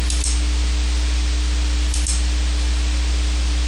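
Computer mouse button clicked twice in quick succession near the start and again about two seconds in, over a steady low hum.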